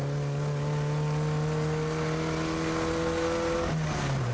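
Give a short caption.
A 2004 Mitsubishi Lancer Ralliart's engine, heard from inside the cabin, revs up through a gear.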